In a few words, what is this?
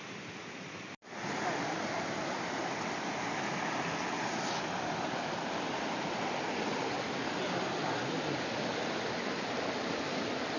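stream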